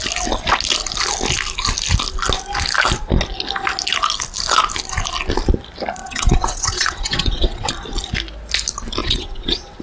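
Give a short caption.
Close-miked biting and chewing of breaded McDonald's spicy chicken nuggets: a steady run of crisp crunching and wet chewing clicks, with a couple of louder crunches along the way.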